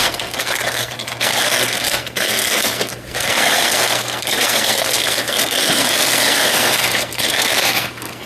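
Packaging rustling and crinkling in uneven swells as a new rifle is unwrapped and lifted out of its box, dying away near the end.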